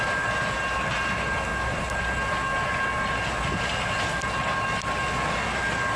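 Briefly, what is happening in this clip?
A train rolling slowly past on the track, the Thomas the Tank Engine replica locomotive with its coaches: a steady rumble of the wheels and cars.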